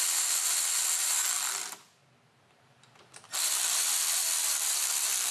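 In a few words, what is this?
electric ratchet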